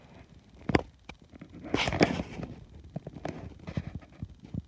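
Handling noise from a handheld phone camera: a sharp click about a second in, a short burst of rustling around two seconds in, then scattered light taps and clicks.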